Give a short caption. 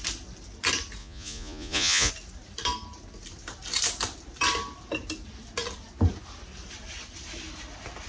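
A tortilla being torn into pieces by hand over a glass blender jar.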